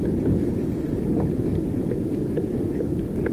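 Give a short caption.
Steady low rumble of wind and water around a kayak at sea, with a few scattered faint clicks.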